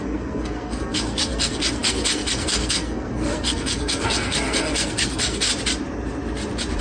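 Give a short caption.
Grapefruit peel being rasped on a zester or grater.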